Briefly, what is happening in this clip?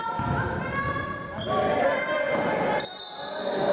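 Basketball game on a hardwood gym court: the ball bounces as it is dribbled, with voices calling and shouting over it throughout.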